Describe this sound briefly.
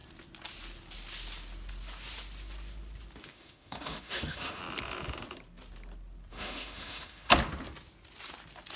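Footsteps and phone-handling noise from someone walking while filming, over a steady low rumble, with two sharp knocks.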